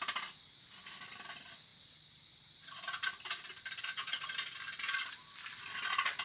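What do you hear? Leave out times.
A steady, high-pitched insect chorus shrilling without a break.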